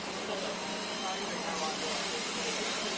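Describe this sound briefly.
Heavy construction machinery, a concrete mixer truck and an excavator, running steadily: a constant low engine hum under a steady mechanical noise.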